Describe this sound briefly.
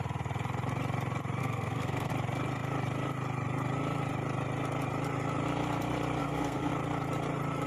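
Yamaha MT-15's single-cylinder engine running at steady low revs as the motorcycle rides slowly over a rough, stony dirt track.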